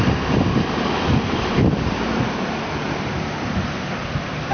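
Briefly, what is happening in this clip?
Wind buffeting the microphone.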